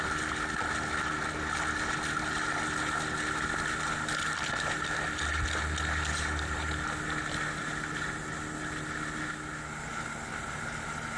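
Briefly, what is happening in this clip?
Small boat's outboard motor running steadily, heard with water rushing past the hull close to the microphone.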